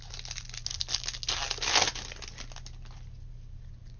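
2020 Topps Chrome baseball cards rustling as a stack is flipped through by hand, cards scraping and sliding over one another in quick small strokes. The rustle is loudest about two seconds in and dies away soon after.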